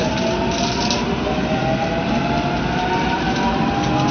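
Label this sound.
subway train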